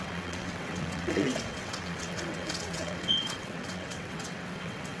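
Foil Pokémon booster-pack wrappers crinkling and tearing open by hand, with scattered faint crackles over a steady low hum. A short sharp click a little over three seconds in is the loudest moment.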